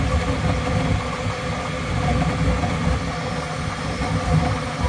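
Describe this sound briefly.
Bambu Lab X1 Carbon 3D printer printing at its fastest 'ludicrous' speed setting. A steady mechanical whine from its motors and fans runs over a fast, fluttering low rattle as the print head darts back and forth.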